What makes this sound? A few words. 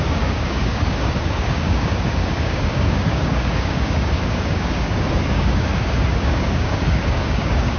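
waterfall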